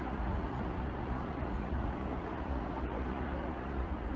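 Wind blowing across the microphone: a steady, deep rushing noise that rises and falls a little, with no distinct events.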